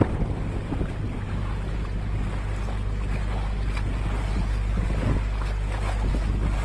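Open motor tour boat under way: the steady low drone of its motor, with water churning along the hull and wind buffeting the microphone.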